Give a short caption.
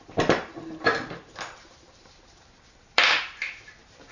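Metal hand tools and small rivet parts clinking and clacking on a worktable while a rivet is set in a canvas strap: a rotary hole punch and a bench rivet press being picked up, set down and worked. Irregular sharp clicks and clatters.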